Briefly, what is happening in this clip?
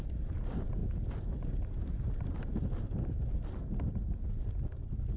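Wind buffeting the microphone of a road bike rider's camera at riding speed: a loud, steady low rumble that swells and eases in gusts.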